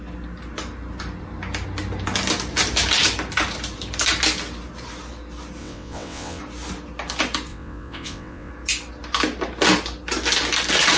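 A metallic foil packaging bag being handled and crumpled, giving irregular crackles and rustles that are loudest near the end.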